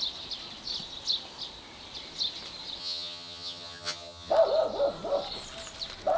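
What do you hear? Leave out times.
Small birds chirping over and over.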